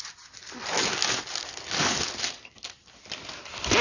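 Clear plastic protective film on a diamond painting canvas crinkling as it is handled and peeled back from the sticky canvas, in a few short rustling spells.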